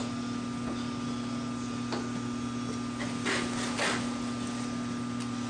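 Handling noises of a steel workpiece being set in a milling machine vise on an adjustable parallel: a few faint clicks, then two short scraping knocks about three and a half seconds in, half a second apart. A steady low electrical hum runs underneath.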